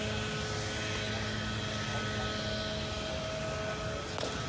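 A steady background drone, then about four seconds in a single sharp crack as the pitched baseball strikes at home plate.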